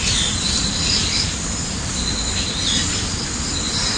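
Steady insect chirring, like crickets, with a few faint high chirps scattered through it and a short click near the end.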